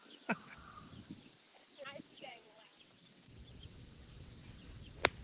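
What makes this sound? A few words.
golf shot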